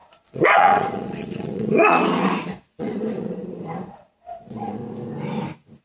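Coton de Tuléar puppies, nearly six weeks old, barking and growling in play. A sharp bark comes about half a second in and another about two seconds in, each running on into growling, then two more stretches of growling follow.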